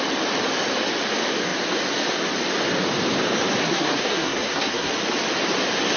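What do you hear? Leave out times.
Sea surf breaking and washing around shoreline rocks.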